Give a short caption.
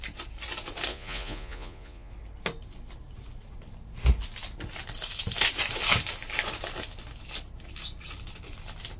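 Foil trading-card packs being torn open and their wrappers crinkling, along with cards being slid and flicked through in the hands.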